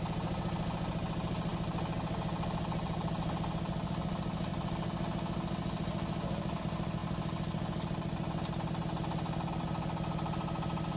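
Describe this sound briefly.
The 15.2 kW diesel engine of a QT4-30 hydraulic block machine running steadily.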